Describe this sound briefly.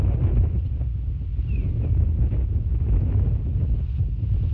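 Wind rumbling on an outdoor microphone, steady and low, with three short, falling bird chirps spread through it.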